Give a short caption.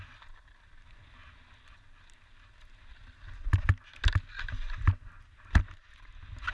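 Skis sliding and scraping over packed spring snow, with wind rumbling on the GoPro's microphone and several sharp thumps as the skier rides over rollers and bumps.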